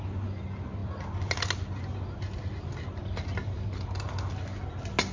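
Light knocks and clicks of dishes and a wicker basket being handled on a cloth-covered table, a few about one and a half seconds in and one sharper click near the end, over a steady low hum.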